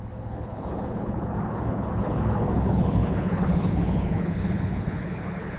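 A motor vehicle passing by: a low rumble that swells over a few seconds and then eases off, its whine falling in pitch as it goes past.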